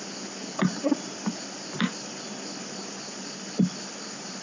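About five short, sharp clicks at uneven intervals over a faint steady hiss, most likely a computer mouse being clicked; the sharpest comes about two seconds in.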